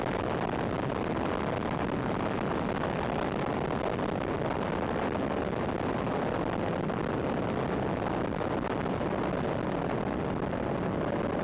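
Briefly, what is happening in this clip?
Steady, heavy wind noise buffeting the handlebar-mounted camera's microphone at road speed, with the Suzuki GSX750F Katana's inline-four engine running faintly underneath.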